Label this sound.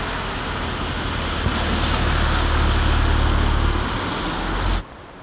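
car splashing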